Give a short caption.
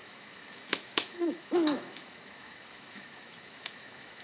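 A canine howl.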